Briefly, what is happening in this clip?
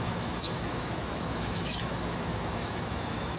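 Outdoor countryside ambience of insects trilling in a steady high pulsing drone, with short bird chirps scattered throughout over a faint low hum.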